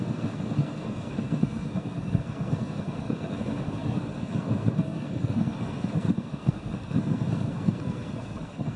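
Dog sled gliding over a packed snow trail behind a running team: a steady low rumble of the runners, with wind buffeting the microphone.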